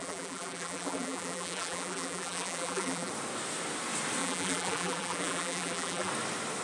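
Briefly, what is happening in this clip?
Steady room noise.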